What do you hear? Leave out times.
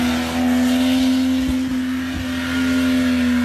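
Jeep Cherokee XJ engine held at high revs as the Jeep spins its tyres through deep mud, with mud spraying off the wheels.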